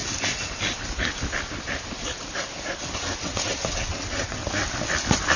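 A dog panting during play, with short faint crunches of footsteps in dry fallen leaves a few times a second.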